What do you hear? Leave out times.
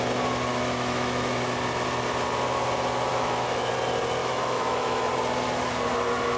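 Buick Grand National's V6 held at steady high revs through a burnout, the rear tyres spinning on the pavement with a constant hiss. Crowd voices can be heard underneath.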